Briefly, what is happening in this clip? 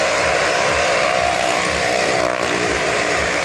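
Motorcycle engine running hard as it circles the wall of a well-of-death drum, its pitch rising and falling over and over above a steady, dense din.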